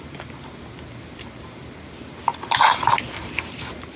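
A pen being pushed into a new, still-snug leather pen loop: a short burst of scraping and rubbing about two and a half seconds in, with a faint tick a moment later. The loop is not yet broken in, so the pen goes in tight.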